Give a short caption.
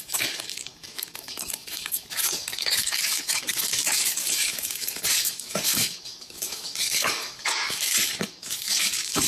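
Restocking handling sounds.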